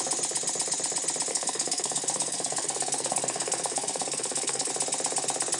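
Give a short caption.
Small horizontal brass model steam engine with a heavy-rimmed flywheel running steadily: a fast, even beat of exhaust and motion over a high hiss.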